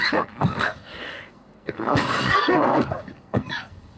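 A man coughing and clearing his throat into a close microphone: two short coughs at the start, then a longer rough bout about two seconds in, and a brief last one near the end.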